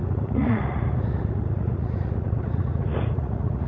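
Motorcycle engine idling steadily, with a brief sniff about three seconds in.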